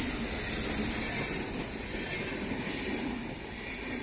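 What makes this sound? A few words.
passing train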